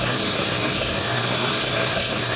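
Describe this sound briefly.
Firman FPG1500L four-stroke gasoline generator being pull-started. A few recoil pulls.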